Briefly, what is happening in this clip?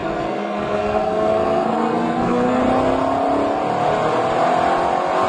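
Ford Mustang Shelby GT500's supercharged V8 exhaust on the road, picked up by a microphone in the trunk. The engine note rises and falls in pitch with the throttle.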